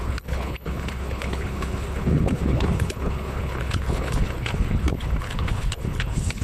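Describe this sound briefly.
Small motorcycle engine running steadily at riding speed.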